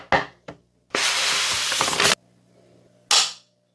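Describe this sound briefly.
Browning AB3 bolt-action rifle being handled.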